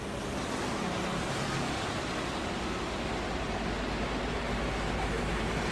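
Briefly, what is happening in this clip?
Heavy trucks passing on a wet highway: diesel engines running under a steady hiss of tyres and road noise.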